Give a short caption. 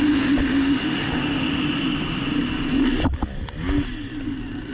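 MX1-class motocross bike engine at full throttle, heard close up from the rider's own bike, accelerating away from a race start and down the track.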